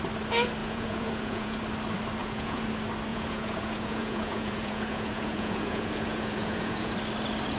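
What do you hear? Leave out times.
G-scale model freight train rolling past on garden railway track.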